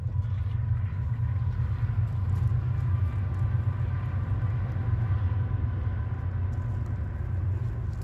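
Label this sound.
vehicle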